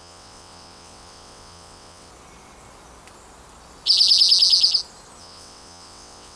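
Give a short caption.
Spotted towhee singing.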